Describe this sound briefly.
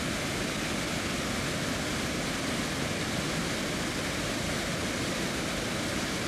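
Floodwater pouring over the rim of a full reservoir's bellmouth overflow spillway and down its shaft.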